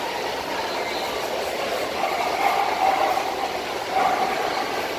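Steady background din with faint, indistinct voices.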